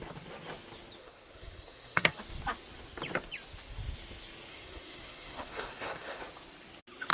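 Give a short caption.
Irregular knocks and taps, some in quick clusters, over an insect's steady high chirring.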